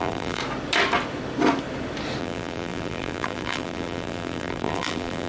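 Handling clicks and taps of small plastic parts as an audio cable's plugs are pushed into the jacks of a battery pack and a remote-control box: a handful of sharp clicks spread out with pauses between them, the loudest about half a second in.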